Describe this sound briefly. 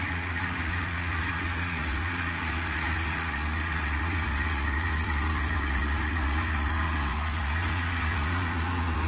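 Isuzu Giga FVZ dump truck's diesel engine pulling up a climb. It is a steady, deep engine drone as the truck comes close and passes.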